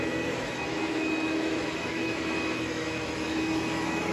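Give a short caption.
ProTeam commercial upright vacuum running steadily while being pushed over carpet: a continuous motor hum and whine with a rush of airflow. The hum swells and fades slightly as it moves.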